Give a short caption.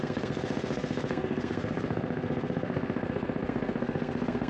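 Boat engine running steadily at idle, a continuous hum that holds the same pitch and level throughout.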